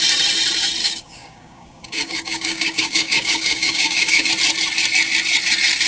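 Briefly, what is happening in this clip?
Large woodturning scraper cutting the face of a maple disc spinning on a lathe.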